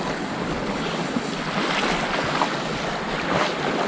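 Small waves lapping against a plastic fishing kayak's hull, with light wind on the microphone.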